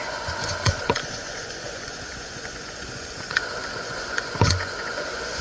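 Sharp handling clicks and knocks over a faint steady hum. Two quick clicks come about half a second in, then a few knocks near the end, the last a dull thump.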